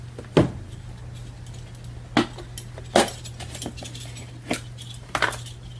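Metal measuring spoons and spice jars clinking as seasonings are measured out: a handful of sharp, separate clinks and taps spread over several seconds, over a faint low steady hum.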